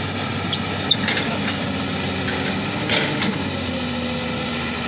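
Komatsu hydraulic crawler excavator's diesel engine running steadily as the machine swings its boom and starts up the bank on its tracks. A steadier, higher tone joins a bit past halfway, and there is a single knock about three seconds in.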